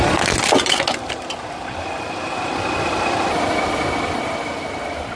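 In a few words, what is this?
car tyre crushing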